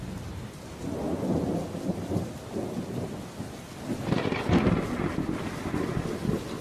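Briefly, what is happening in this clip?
Steady rain with several rolls of thunder that swell and fade.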